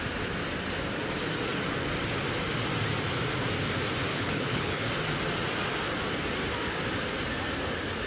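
Small elevated ride train running along its steel track overhead, a steady rolling noise.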